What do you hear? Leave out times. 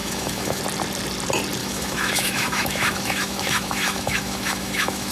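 Thick cornstarch gravy boiling in a saucepan.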